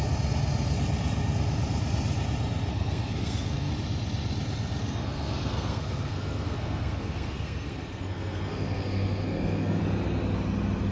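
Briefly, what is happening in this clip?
Diesel freight train passing close.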